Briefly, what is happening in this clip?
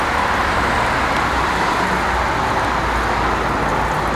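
Steady road traffic noise.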